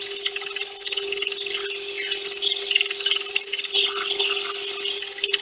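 Horizontal belt sander running with a steady hum while a flat steel knife blank, cut from an old bearing, is pressed face-down onto the moving abrasive belt, giving a continuous gritty scraping hiss with small crackles.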